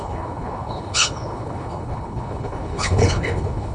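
Feral pigeons at a wooden bird table: one short, sharp sound about a second in, then a brief cluster of sounds around three seconds in, over a faint steady hiss.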